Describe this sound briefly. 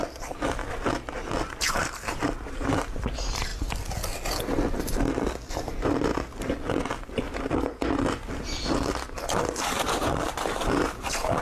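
Crushed ice being chewed close to a clip-on microphone: a continuous run of crunching, crackling bites.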